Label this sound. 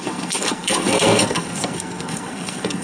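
pipe fitting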